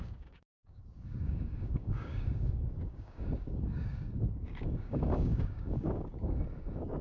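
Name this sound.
wind and footsteps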